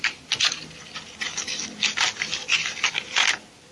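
Handling noise from a cardboard Smarties candy packet, rustled and crinkled by fingers close to the microphone: a string of short, irregular crackles, the loudest a little over three seconds in.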